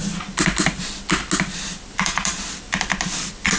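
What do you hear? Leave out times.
Custom mechanical keyboard being typed on: an LZ-SQ aluminium case and plate with Krytox-lubed Gateron Ink switches on 60 g springs and CRP APL keycaps.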